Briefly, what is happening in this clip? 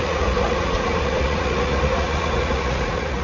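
Steady roar of engine and airflow noise inside the cabin of an Airbus A330 airliner, a deep rumble under a constant hiss.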